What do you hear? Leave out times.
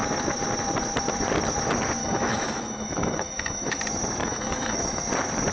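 Wind buffeting the microphone of a camera riding on a moving electric unicycle, a steady rumble broken by scattered sharp clicks and knocks.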